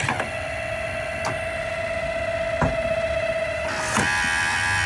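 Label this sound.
CD drive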